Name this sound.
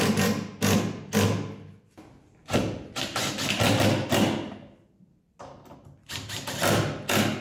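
cordless drill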